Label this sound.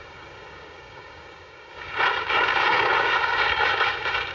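newspaper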